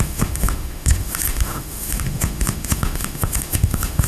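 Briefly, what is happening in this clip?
Small plastic party cups tapped, scratched and squeezed by fingers right at the microphone: a dense, rapid run of crisp plastic clicks and crackles with a few brief pauses.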